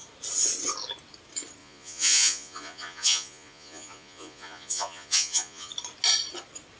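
Close-up eating sounds: a person chewing mouthfuls of meat from a bowl of boat noodle soup, with scattered sharp clicks of a spoon and chopsticks against the bowl.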